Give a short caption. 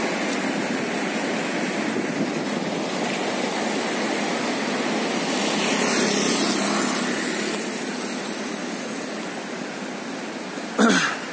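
Steady rush of water from a river in flood, swollen by heavy rain.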